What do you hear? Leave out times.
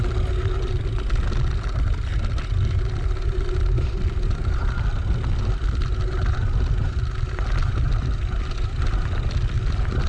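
Mountain bike rolling over a gravel and stone double-track, tyres crackling on the loose stones, with heavy wind buffeting on the helmet camera's microphone and a steady high whine running underneath.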